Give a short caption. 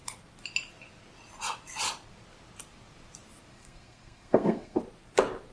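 Eating sounds from a beef rice bowl eaten with chopsticks: food shoveled into the mouth from a ceramic bowl, chewing, and small clicks of chopsticks against the bowl.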